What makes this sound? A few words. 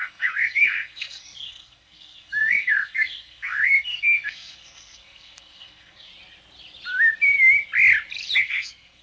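bird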